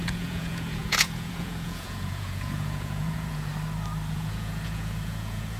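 A vehicle engine idling with a steady low hum, with two sharp camera shutter clicks: one at the start and one about a second in.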